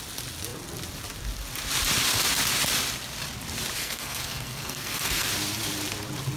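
Acacia branches and leaves rustling in two swells, with small cracks and snaps, as an African elephant pulls at them with its trunk to feed.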